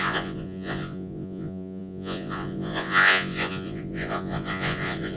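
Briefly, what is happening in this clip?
Small kraft-cardboard ink boxes being handled and opened: cardboard rustling and scraping, flaps flexing, with scattered light clicks and taps.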